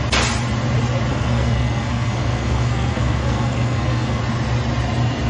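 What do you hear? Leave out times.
Sliced shallots sizzling in oil in a stainless steel wok over a steady low hum.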